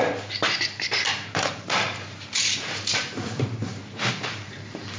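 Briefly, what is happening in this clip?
Cardboard and small objects being handled and set down on a perforated steel welding table: scattered taps, clicks and rustles.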